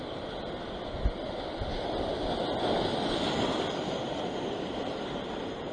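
Sea surf surging and breaking over a rock shelf, with wind buffeting the microphone; a single low thump about a second in.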